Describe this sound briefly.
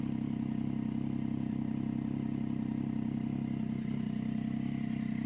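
Triumph Daytona 675's inline three-cylinder engine, very loud through an SC Project replica exhaust with a custom baffle, idling steadily.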